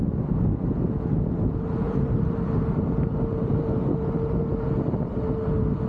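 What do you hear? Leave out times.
Begode Master electric unicycle riding along: its hub motor gives a steady whine that drifts slightly up and down in pitch with speed, under constant wind buffeting on the microphone.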